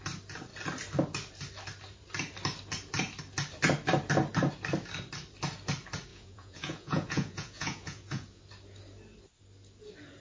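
Raw eggs mixed with chopped vegetables being beaten with a spoon in a glass bowl: quick, even wet slaps and clinks, about five a second, which stop about three-quarters of the way through.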